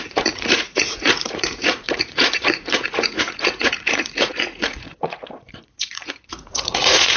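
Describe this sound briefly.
Fried corn dogs coated in cheddar cheese sauce being bitten and chewed close to the microphone: crisp crunching of the fried crust mixed with wet chewing.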